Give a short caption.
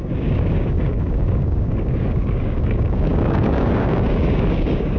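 Heavy wind buffeting the microphone of a moving dog-sled rig, a dense low rumble, with rushing and splashing as the dogs and rig run through a wet, puddled dirt track.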